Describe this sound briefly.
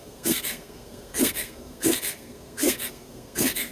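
Marker drawing short, quick strokes on drawing-pad paper.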